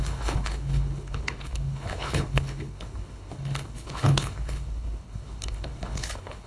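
Plastic photocard sleeve pages in a D-ring binder rustling and crinkling as they are flipped and handled, with scattered soft clicks and one louder knock about four seconds in.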